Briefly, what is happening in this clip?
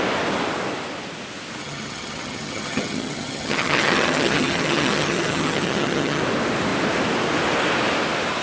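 Surf breaking on a sandy beach.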